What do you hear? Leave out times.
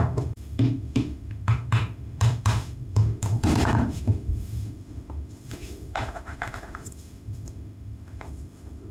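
Knife cutting fresh produce on a cutting board.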